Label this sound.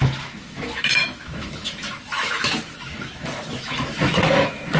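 hand blender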